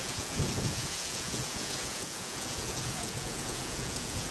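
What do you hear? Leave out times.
Heavy rain pouring steadily, a dense even hiss with a few brief low rumbles.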